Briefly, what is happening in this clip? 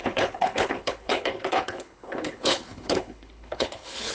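Handling of a plastic scoring board and cardstock on a table: a quick run of clicks and taps.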